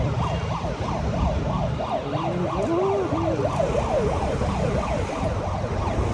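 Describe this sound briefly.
Busy city street ambience: a steady low traffic rumble under many overlapping rising and falling tones.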